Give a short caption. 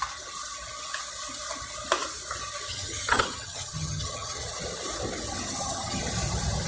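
Jackfruit and coconut milk cooking in a wok on a gas stove, a steady hiss with a few light clicks.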